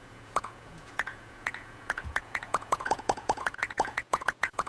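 A run of short hollow knocks, like boards being set down one on another, one every half second or so at first, then speeding up to about five a second, keeping time with cut boards piling up on the saw table.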